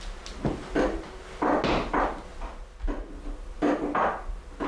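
Irregular knocks and clatter from handling things in a kitchen, such as cupboards, drawers and dishes, about seven in all, the loudest about two seconds in.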